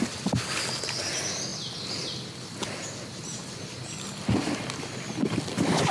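Footsteps and handling rustle on a woodland floor of twigs and dead leaves: a few scattered cracks and crunches, then a louder rustle near the end.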